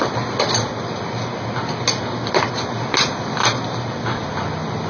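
Sharp metal clicks and clinks of a wrench working at a bicycle's crank: a few scattered ticks, then four louder ones over about a second and a half in the middle.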